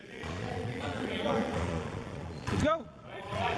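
Basketball bouncing on a hard gym floor under indistinct chatter from the players, with one louder call about three seconds in.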